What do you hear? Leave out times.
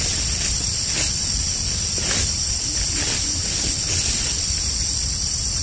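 Steady high-pitched insect drone, with soft, scattered rustles of leaves and undergrowth as someone moves through it.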